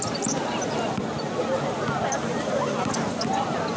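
A basketball bouncing on an outdoor hard court: a few sharp thuds, the loudest a little past a second in, over steady crowd chatter.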